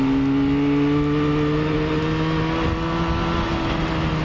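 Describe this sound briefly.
Motorcycle engine under way.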